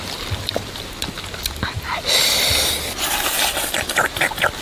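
Eating sounds from roasted chicken being torn and chewed: scattered small clicks and crackles, clustering near the end, with a brief burst of hiss just before halfway.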